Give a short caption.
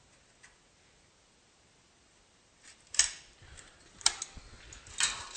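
Scattered metallic clicks and clanks as square steel tubing is set onto a steel frame and locking C-clamps are worked.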